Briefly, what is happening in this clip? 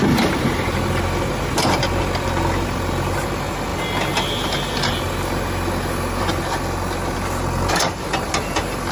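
JCB backhoe loader's diesel engine running steadily while the backhoe bucket works the gravel, with several sharp clanks and knocks from the arm and bucket.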